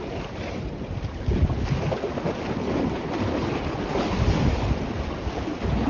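Wind buffeting the microphone over the wash of choppy lake waves, in uneven gusts that grow louder about one and a half seconds in.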